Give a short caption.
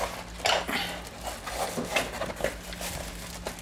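Foam insulation panel being handled and pushed into the gap beside a window air conditioner: scattered knocks and rubbing.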